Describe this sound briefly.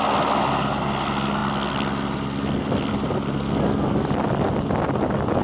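PZL W-3 Sokół helicopter running on the ground with its rotor turning: a loud, steady turboshaft whine with rotor noise underneath.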